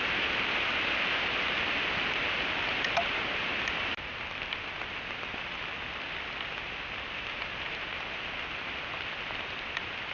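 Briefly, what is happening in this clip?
Steady rain falling on the woods, a continuous hiss.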